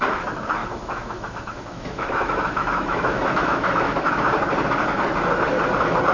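Numbered plastic lottery balls tumbling inside a clear, hand-turned ball drum, a dense rattle that grows louder about two seconds in.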